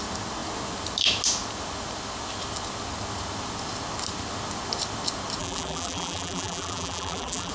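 Small metal clicks of an airbrush paint cup being fitted by hand onto the airbrush body: two sharp clicks close together about a second in, then a few faint ticks.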